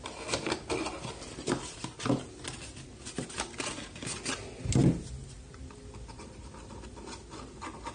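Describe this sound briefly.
Card stock being handled while a cube box is folded and glued: scattered rubbing, scraping and light tapping of paperboard under the hands.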